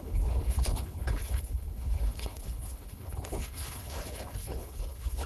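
Soft wet handling sounds and a few light clicks as gloved hands work a cleaned lamb's stomach over a foil-lined tray, under a steady low rumble. A short pitched call, like a goose or chicken, starts near the end.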